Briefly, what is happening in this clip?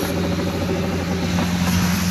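A motor running steadily with a low hum, with hissing that comes and goes over it.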